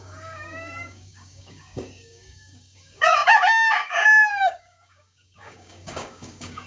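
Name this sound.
rooster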